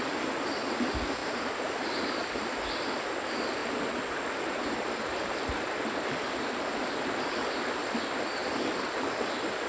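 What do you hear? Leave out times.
Steady outdoor ambience: an even hiss with faint high chirps coming and going.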